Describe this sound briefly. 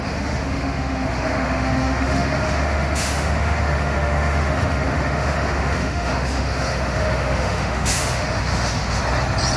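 1988 Mercedes-Benz 2635 truck's diesel engine running at low speed as the truck rolls up and stands.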